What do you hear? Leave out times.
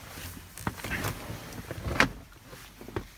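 Someone climbing into a truck's cab: scattered knocks, clicks and rustles of handling inside the cab.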